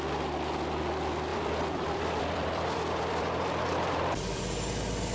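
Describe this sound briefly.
Patrol boat's engines running steadily under way, with rushing water and wind.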